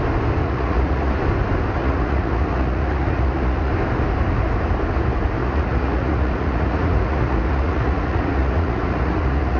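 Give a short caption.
Steady rushing of a fast-flowing river, with wind buffeting the microphone.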